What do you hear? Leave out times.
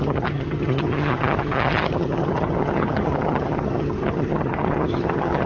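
Heavy wind buffeting on the microphone, the loudest sound, with the Honda 70's small single-cylinder four-stroke engine running underneath, its note coming and going.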